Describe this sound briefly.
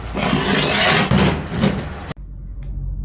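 Metalworking on steel armour plate.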